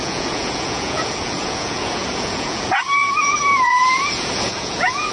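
A dog caught in floodwater whining in distress over the steady rush of the water. About two and a half seconds in comes one long high whine that rises, holds and sags, and near the end a short rising yelp.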